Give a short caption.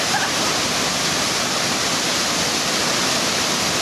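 Waterfall close by: a loud, steady rush of falling water.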